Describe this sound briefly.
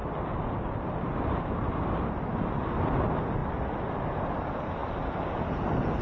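Steady rushing wind and road noise, heard from a moving bicycle.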